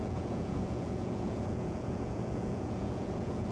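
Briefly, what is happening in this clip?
Battery-powered ride-on toy jeep's electric motor and gearbox humming steadily as it drives across grass.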